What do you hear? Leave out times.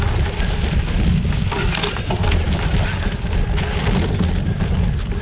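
Bicycle tyres rolling over a rough dirt and gravel track, with a continuous low rumble, scattered rattling clicks from the bike, and wind buffeting the microphone.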